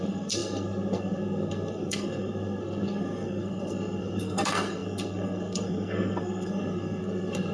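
A steady low hum, with four short sharp clicks and crunches from picking sliced sour mango off a ceramic plate and chewing it; the loudest comes about halfway through.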